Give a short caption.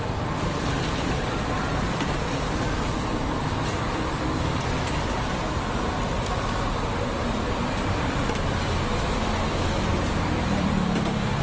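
Steady street traffic noise: engines of passing cars and buses running.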